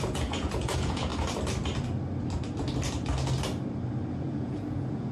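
Typing on a computer keyboard: a quick run of keystrokes that stops about two-thirds of the way through, leaving only a faint low hum.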